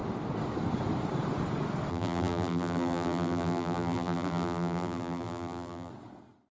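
Diesel locomotive's engine running and train wheels rolling as a passenger train approaches slowly through the station, a steady loud rumble that fades out near the end.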